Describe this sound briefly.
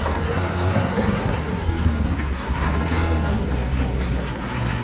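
Subaru Sambar mini truck's small engine driving around.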